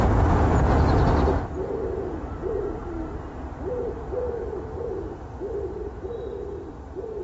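A steady outdoor rumble and hiss cuts off about one and a half seconds in. Quiet follows, with pigeons cooing softly, a run of low coos about two a second.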